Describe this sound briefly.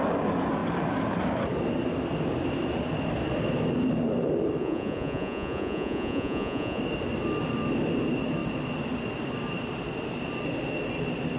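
Twin-engine F-15 jet climbing away after takeoff, a loud steady engine roar.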